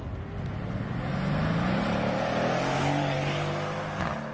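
A Mercedes-Benz coupe accelerating hard past, its engine note rising and getting louder as it comes by, then easing as it pulls away. A single sharp crack sounds near the end.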